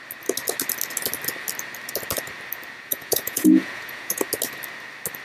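Computer keyboard typing: quick, irregular key clicks that stop about a second before the end, with one louder, duller knock a little past the middle.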